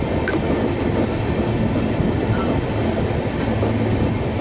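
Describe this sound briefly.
Steady rumble of a moving passenger train, its wheels and coaches running along the track, heard from an open window beside the coach.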